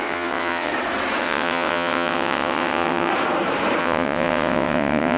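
A formation of Kawasaki T-4 jet trainers flying over with a steady jet roar. A whine in it falls in pitch as the aircraft pass.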